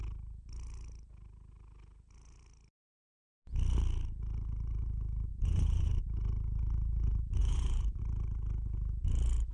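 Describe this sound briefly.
Long-haired calico cat purring in its sleep.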